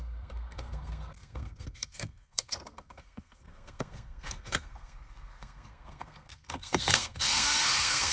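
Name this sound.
power screwdriver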